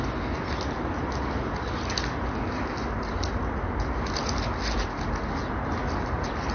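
Light metallic jingling and scattered faint clicks from two playing dogs, over a steady low background rumble.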